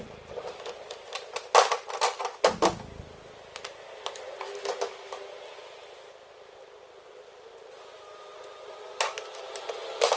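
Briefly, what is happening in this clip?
Irregular clicks, taps and knocks from hands swapping the wheels on an RC car, with plastic wheels and parts set down on a table and a few louder thumps.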